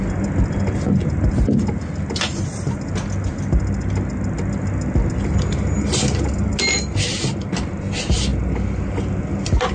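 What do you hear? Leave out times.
Hand-weaving with plastic (PE) rattan: strands and tools rubbing, tapping and clicking at irregular moments.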